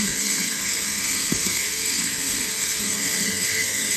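Steady background hiss of the recording during a pause in the talk, with one faint click about one and a half seconds in.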